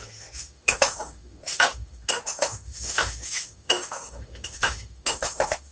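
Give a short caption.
Flat steel spatula scraping and clanking against a stainless steel kadai in quick, irregular strokes while stirring a thick spice paste as it fries (the kashano step).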